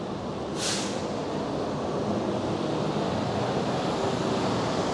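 Street traffic: engine hum and tyre noise from vehicles on the road, growing slowly louder, with a short sharp hiss about half a second in.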